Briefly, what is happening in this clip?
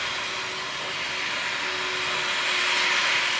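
Steam locomotive WW 644, a 4-6-4 tank engine, blowing steam from its open cylinder drain cocks.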